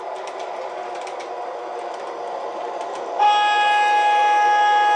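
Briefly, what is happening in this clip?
MTH Proto-Sound 3 O-gauge PCC streetcar models running around a three-rail loop, a steady running noise with faint clicks.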